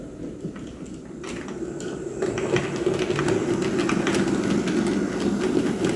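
H0e narrow-gauge model train, a small ÖBB diesel locomotive with empty stake wagons, rolling past on the track: a light rattle and clicking of wheels over the rails. It builds about two seconds in and fades near the end.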